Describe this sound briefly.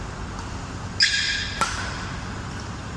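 Badminton rally.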